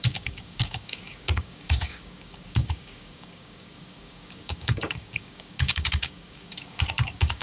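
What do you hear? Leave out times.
Typing on a computer keyboard.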